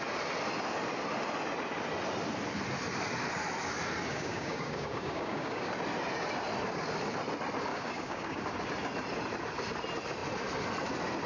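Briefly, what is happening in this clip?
Freight train of boxcars and tank cars rolling past at close range: a loud, steady rumble of steel wheels on rail, clicking over the rail joints.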